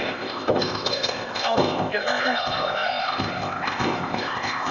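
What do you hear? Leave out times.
Basketball being dribbled and bouncing on a gym's hardwood floor, under spectators' voices calling out.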